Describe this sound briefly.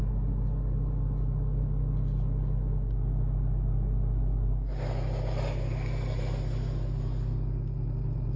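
Steady low rumble, with faint scrapes and taps of a brush and palette knife working texture paste on canvas.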